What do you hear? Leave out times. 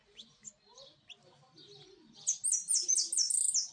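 Saffron finch (jilguero amarillo) calling.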